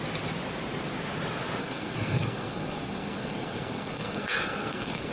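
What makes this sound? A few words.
silicone applicator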